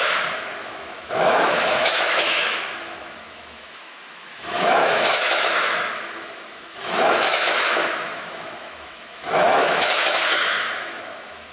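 Mercedes-AMG E63's twin-turbo V8 exhaust, revved in about five sharp throttle blips. Each blip rises suddenly and dies away over a couple of seconds with popping and crackling from the exhaust as the revs fall, the sound of an ECU tune set up for overrun pops. The last blip, near the end, is held longer.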